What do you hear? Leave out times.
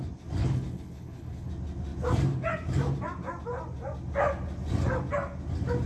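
A dog barking repeatedly, in short sharp yips, over a Ford pickup's engine idling steadily.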